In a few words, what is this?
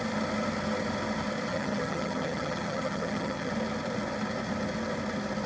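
electric kettle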